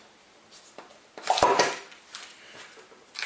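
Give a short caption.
A small cardboard box being opened by hand and its plastic packing handled.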